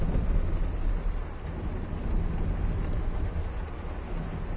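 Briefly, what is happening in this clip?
Heavy rain drumming on a car's roof and windscreen, heard from inside the cabin, over a deep, uneven rumble of the car driving along a rough, muddy track.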